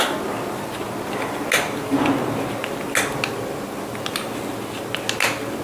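Sharp metallic clicks as a screwdriver is turned to tighten the screw inside a keyed drill chuck mounted on its adapter shaft, four louder clicks about a second and a half apart with a few fainter ticks between.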